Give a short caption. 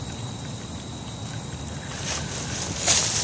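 Insects trilling steadily in a grassy field.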